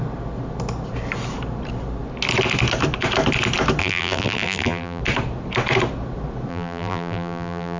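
Typing on a computer keyboard: a few faint key clicks, then a quick run of keystrokes starting about two seconds in and lasting about three and a half seconds, ending with a couple of louder key presses.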